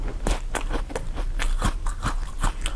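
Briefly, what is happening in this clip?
Close-miked chewing of a mouthful of yellow watermelon.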